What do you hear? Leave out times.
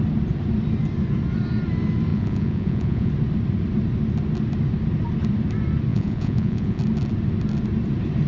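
Steady low rumble of jet engine and airflow noise inside an airliner cabin in flight.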